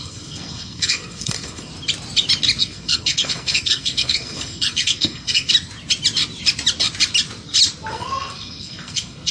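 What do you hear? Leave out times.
Olive-backed sunbird (Nectarinia jugularis) calling with rapid runs of sharp, high chips in quick bursts, its typical 'nyecret' chatter.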